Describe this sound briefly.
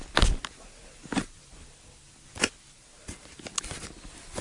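Irregular knocks, thumps and rustles of a camera being handled and of someone moving about right beside it.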